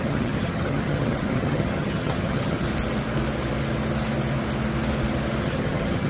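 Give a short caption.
Cats grooming one another: faint, scattered wet licking clicks and soft fur rustling over a steady low hum.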